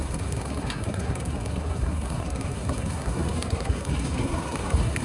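Wind rumbling steadily on the microphone of a camera moving with a cyclist, with road and outdoor noise beneath and a few faint ticks.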